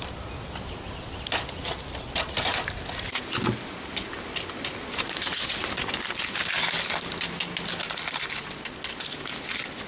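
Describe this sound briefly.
Wood kindling crackling and snapping as it catches in a cinder-block charcoal forge.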